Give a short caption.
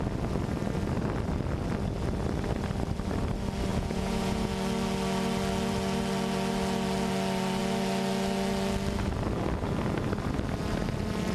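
Multirotor drone's motors and propellers humming steadily, with wind over the microphone.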